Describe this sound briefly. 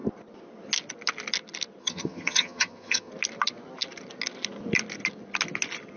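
Cast aluminium ingots clinking and knocking against one another as they are stacked by hand into a wooden crate.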